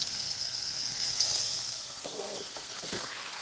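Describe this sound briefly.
Kitchen faucet running into a stainless steel sink.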